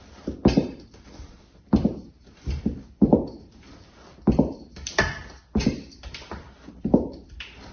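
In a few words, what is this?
wooden spoon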